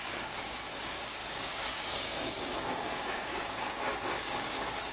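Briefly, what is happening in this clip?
Dry ice blasting gun spraying 1 mm dry ice pellets at 60 psi onto a car's underside: a steady, loud hiss.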